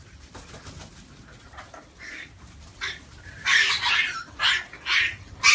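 African grey parrots calling in a flock: after about three seconds of low background chatter, a run of loud, harsh squawks, four or five in quick succession.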